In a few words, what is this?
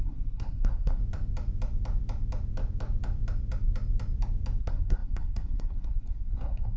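chisel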